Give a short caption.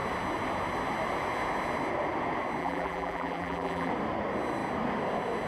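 Boeing 747-400F freighter's four jet engines running at low thrust as it taxis slowly after landing.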